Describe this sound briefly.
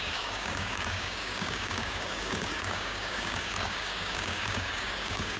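HO-scale E5 series Shinkansen model train running along KATO Unitrack viaduct track: a steady rolling hiss of wheels on rails.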